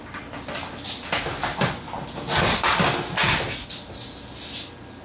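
Blue-and-gold macaw making a run of short, uneven calls, loudest between about two and a half and three and a half seconds in.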